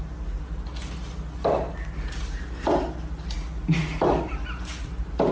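A cat jumping repeatedly and landing on a hard floor: about five dull thumps, roughly a second apart, with two close together near the middle, over a steady low hum.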